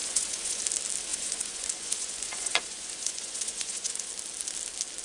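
Food sizzling and spitting on a hot iron griddle plate, a steady crackling hiss with a sharper pop about two and a half seconds in.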